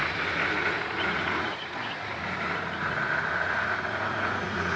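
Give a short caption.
Bachmann HO scale model train running on its track: a steady small-motor whine with wheel clatter.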